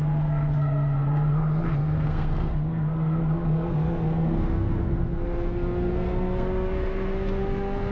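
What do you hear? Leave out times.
2008 Honda Fit Sport's muffler-deleted 1.5-litre four-cylinder engine, heard from inside the cabin at full throttle on track, its pitch climbing steadily through the gears over loud road and tyre noise.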